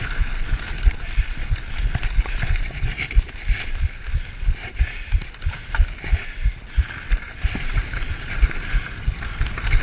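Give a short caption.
Mountain bike ridden fast down a rough dirt trail: a constant run of low bumps and rattles as the bike jolts over rocks and ruts, with tyre and wind noise. There are a few sharper knocks.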